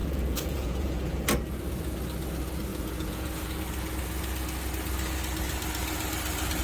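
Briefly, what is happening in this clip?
Ram 1500's Hemi V8 idling soon after a cold start, with the light 'Hemi tick' of the valve lifters still there faintly after an oil-stabilizer treatment.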